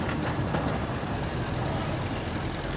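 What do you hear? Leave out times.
Bus terminal traffic: bus engines running.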